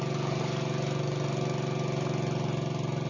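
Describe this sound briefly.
Small engine-driven water pump running steadily at a constant speed, draining a fish pond.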